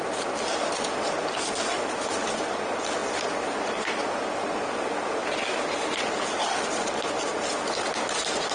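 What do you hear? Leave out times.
Folded origami paper modules being handled and slotted together.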